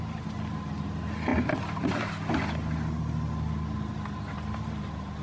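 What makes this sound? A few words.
cardboard box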